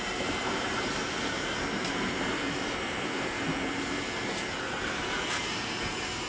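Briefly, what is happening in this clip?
Electric hair clippers running with a steady hum as a barber cuts a client's hair.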